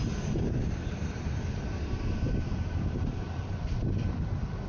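Wind buffeting the microphone in uneven gusts, a low rumble over outdoor city ambience.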